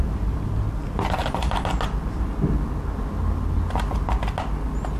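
Quick runs of light clicks and taps, the first about a second in and the second near the end: a paintbrush tapping and scraping against a palette while mixing paint.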